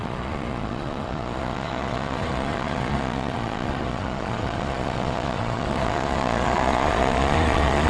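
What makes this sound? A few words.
siren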